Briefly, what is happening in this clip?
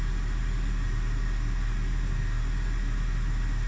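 Toyota Tarago van's engine idling steadily with the air-conditioning running, with a thin high whine from the fan belt, which the owner takes to be a little loose.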